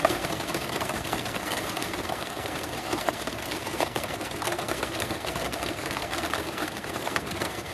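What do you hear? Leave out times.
Rain pattering on a campervan roof, heard from inside the van: a steady, even patter of many small drop taps.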